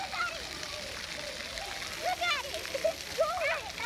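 Splash-pad ground jet spraying water steadily onto wet concrete. Children's high voices call out over it about two seconds in and again near the end.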